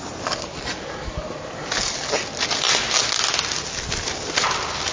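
Thin plastic window-insulation film crinkling and rustling as it is pressed onto double-sided tape and handled, faint, with a cluster of louder crackles about two and a half seconds in.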